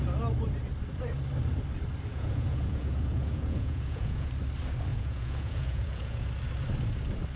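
Longtail boat engine running steadily as the boat moves along the river, with water rushing past and wind on the microphone.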